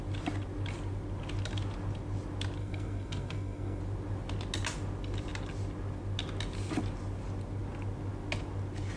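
Computer keyboard being typed on: sparse, irregular keystrokes, one a little louder about four and a half seconds in, over a steady low hum.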